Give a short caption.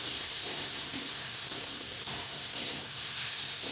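Sliced onions, chilies and dried shrimp sizzling in hot oil in a wok, with a steady hiss, while a metal spatula stirs and tosses them, scraping and clicking against the pan many times.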